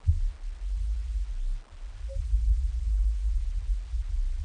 lake Kertuoja, Lithuania, a tree
close examination of a tree in a wind. contact microphones